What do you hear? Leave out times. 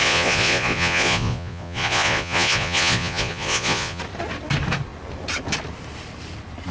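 Crinkling and rustling of plastic-insulated wires being handled.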